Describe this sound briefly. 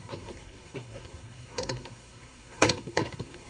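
Light taps and clicks of cookie dough pieces being set down and pushed together on a metal baking sheet, scattered and irregular.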